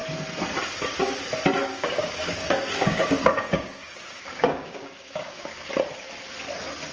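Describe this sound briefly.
Shrimp and crab meat sizzling in a frying pan while a utensil stirs them, with repeated scrapes and clinks against the pan.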